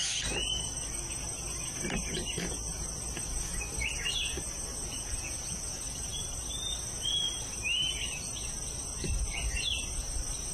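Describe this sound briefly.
Night insects, crickets or similar, keeping up a steady high-pitched drone, with short chirping calls scattered through it. Occasional low bumps and knocks come from handling in the boat.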